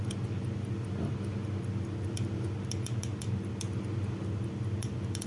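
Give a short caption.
Short bursts of rapid, small clicks from a Soviet Serkisof pocket watch being handled, about ten bursts, over a steady low hum.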